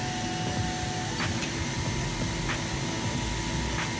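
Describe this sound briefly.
FK Group Universal 8 automatic fabric cutter running.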